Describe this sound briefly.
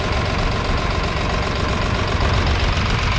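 Nuffield 10/42 tractor's 2.8-litre three-cylinder diesel engine running steadily under load as it pulls a plough through the soil, with a knocking diesel clatter.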